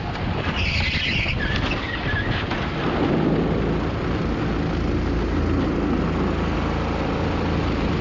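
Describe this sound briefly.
Go-kart engines at racing speed, heard onboard with wind on the microphone.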